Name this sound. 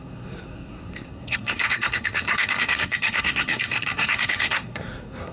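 hammerstone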